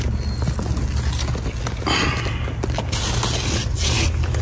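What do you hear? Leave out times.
Cucumber vines and leaves rustling and tearing as they are handled and pruned, with several sharp snaps and two short rustling bursts, over a steady low rumble.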